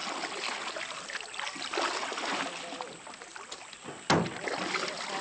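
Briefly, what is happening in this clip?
Canoe paddle strokes splashing and dripping in river water, uneven from stroke to stroke, with one sharp knock.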